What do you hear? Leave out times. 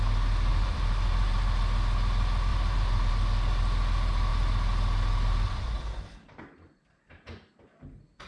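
Mercedes-Benz W108 sedan's engine running as the car pulls in and stops, growing louder as it comes close.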